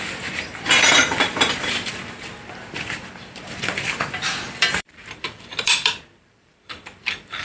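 Metal tools and engine parts clinking and scraping as the connecting-rod cap bolts of a Toyota Avanza 1.5 engine are loosened with a wrench. There is a sharp click about five and a half seconds in, during a brief near-silent gap.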